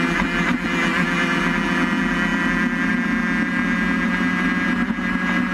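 Engine of the vehicle carrying the camera, running at a steady speed with a constant pitch, over road and wind noise.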